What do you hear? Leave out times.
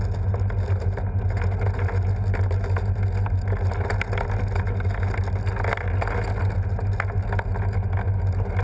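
The self-assembly sculpture's machinery running steadily: a deep hum with a rushing, rattling noise over it as the balls are tossed about in the bowl.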